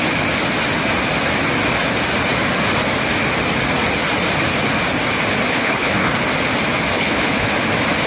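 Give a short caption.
Muddy flash-flood water rushing down a riverbed in a steady, unbroken rush.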